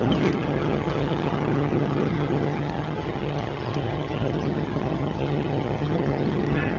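Open-air ambience: a steady low rumble with faint, indistinct voices of people nearby.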